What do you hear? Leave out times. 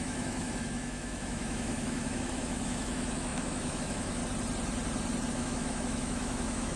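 Diesel engine of an Iveco Eurocargo fire-brigade aerial ladder truck, idling steadily up close, with an even drone and a constant hum.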